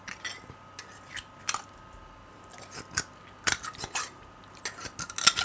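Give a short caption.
Metal table knife scraping and clicking inside a beef bone as the marrow is dug out.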